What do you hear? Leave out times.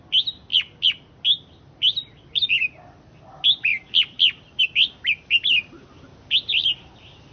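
Red-whiskered bulbul calling in quick runs of short, sharp, downward-slurred chirps, the flock call of the bird.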